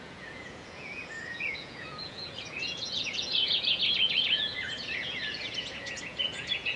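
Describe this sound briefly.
Songbirds singing.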